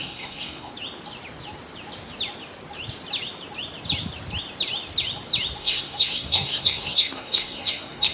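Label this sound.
bird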